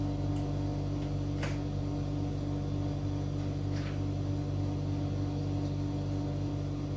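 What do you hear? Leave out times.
Steady electrical hum of several low tones, with a few faint clicks and taps from small parts being handled.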